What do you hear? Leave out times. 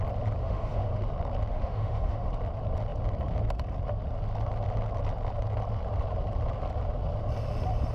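Steady rushing and rumbling of a mountain bike rolling along a dirt road: knobby tyres on the packed earth and gravel, with wind blowing across a handlebar-mounted camera's microphone.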